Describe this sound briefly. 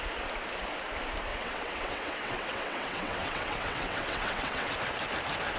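A small hand saw cutting through a green grand fir pole about an inch and a half thick, in quick, steady back-and-forth strokes.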